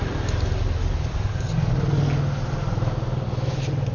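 A steady low rumble, swelling slightly about two seconds in, with a few faint clicks over it.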